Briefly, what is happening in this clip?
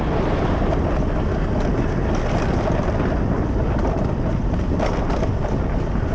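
A vehicle driving over a rough dirt track: a steady engine and tyre rumble under heavy wind buffeting on the microphone, with a few brief knocks from the rough ground.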